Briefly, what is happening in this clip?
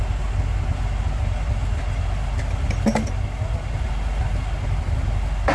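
Heavy diesel engine idling with a steady low rumble.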